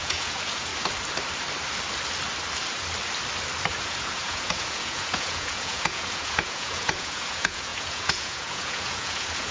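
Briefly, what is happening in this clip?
Steady rain falling on forest foliage.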